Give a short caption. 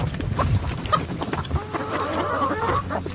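A flock of chickens clucking close by.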